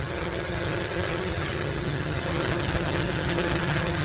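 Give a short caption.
GoPro Karma quadcopter's propellers humming steadily overhead as it flies closer.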